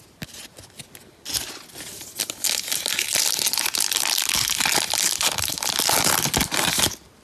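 A foil trading-card pack being torn open, its wrapper crackling and crinkling between the fingers. A few faint clicks come first, then about a second and a half in a dense run of crackling builds up and is loudest in the later part, before it stops abruptly near the end.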